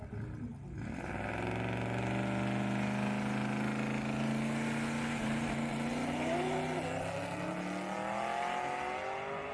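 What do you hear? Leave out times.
Twin-turbo Buick Skylark drag car engine.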